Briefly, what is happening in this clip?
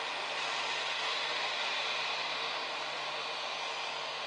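Jet engines of a taxiing Airbus A320 running at idle.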